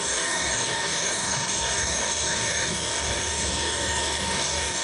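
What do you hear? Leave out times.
Cordless handheld vacuum cleaner running with a steady high whine as its nozzle is worked over a dusty pleated air-purifier filter.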